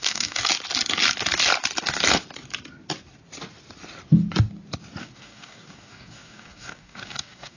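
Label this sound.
card pack wrapper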